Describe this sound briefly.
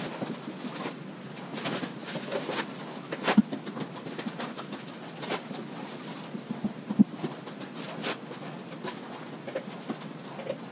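Work sounds from brushing an epoxy fill coat onto a wooden kayak deck: irregular short swishes, taps and scrapes of the brush and mixing pot.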